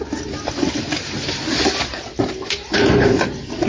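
Rustling, scraping and scattered clicks from a ventilated cardboard chicken carrier being handled and opened on the ground, with a louder scuffle about three seconds in.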